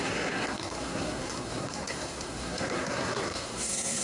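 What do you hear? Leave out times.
Small tube cutter being turned around soft copper tubing: scattered light clicks and a few short scraping passes as the cutting wheel scores the tube.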